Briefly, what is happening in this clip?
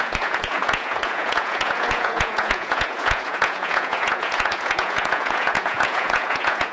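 Applause from a large audience in a hall.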